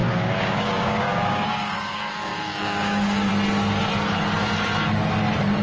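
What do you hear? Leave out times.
A pack of Tuner-class race cars running laps on a paved oval, several engines at once rising and falling in pitch as the cars go through the turns and past.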